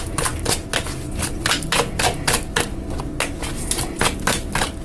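A deck of oracle cards being shuffled by hand: a rapid, uneven run of light card flicks and snaps.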